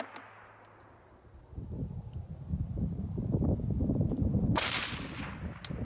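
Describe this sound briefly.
Shots from a 7-inch-barrel 5.56 AR-style rifle fitted with a suppressor.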